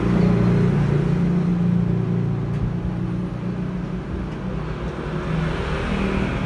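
A steady low droning hum with a rumble, holding at one pitch.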